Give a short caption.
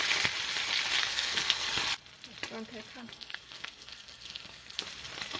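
Ribbonfish pieces sizzling as they pan-fry in shallow oil.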